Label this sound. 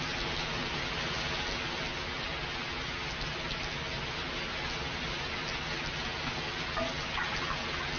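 hiss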